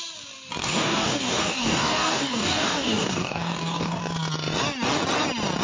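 Small two-stroke engines of radio-controlled racing powerboats being revved on their stands with the propellers out of the water, more than one at once. The pitch rises and falls in repeated throttle blips, with one engine held at a steady speed for about a second near the middle.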